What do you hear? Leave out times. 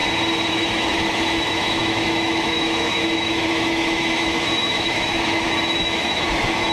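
Airbus A330 jet engines running at idle close by, mixed with the pushback tug's engine: a loud, steady whine with several unchanging high tones over a rumble.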